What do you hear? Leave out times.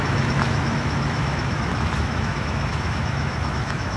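Steady low rumble of distant road traffic, slowly fading, under a faint, high, steady insect trill.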